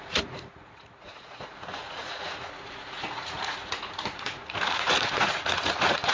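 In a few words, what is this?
chip bag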